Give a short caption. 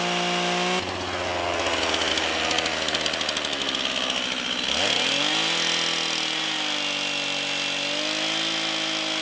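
Stihl two-stroke chainsaw cutting a notch into a peeled log at high revs.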